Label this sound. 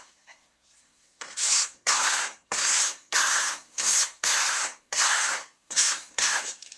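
plaster trowel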